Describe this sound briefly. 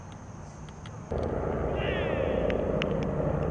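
Outdoor ambience.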